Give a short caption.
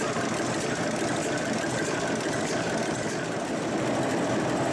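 Werkspoor TMAB 278 eight-cylinder trunk-piston diesel engine, freshly overhauled, running steadily with a dense, even mechanical clatter.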